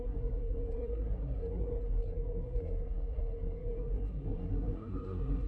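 CAT 246D skid steer's diesel engine and hydraulics running hard while the bucket pushes packed snow, a steady whine that drops to a lower pitch about four seconds in.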